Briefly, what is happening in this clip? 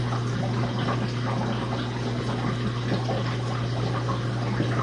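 Jenn-Air dishwasher running mid-cycle: the circulation pump motor hums steadily while water sprays and splashes inside the closed tub. The wash sounds normal, without the low recirculation noise that suds had caused.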